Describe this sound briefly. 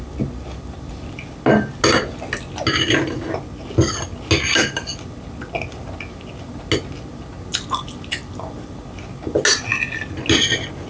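Metal spoon clinking and scraping against a cereal bowl in short, scattered knocks, between bouts of crunchy chewing of dry cereal.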